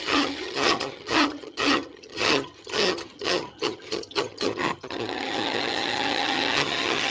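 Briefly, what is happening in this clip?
Drum drain auger working in a clogged kitchen sink drain pipe: the snake cable spinning and scraping inside the pipe with a continuous whirring rasp.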